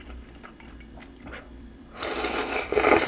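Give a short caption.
Close-up eating sounds of a person slurping instant ramyeon noodles in broth and chewing. There are four slurps.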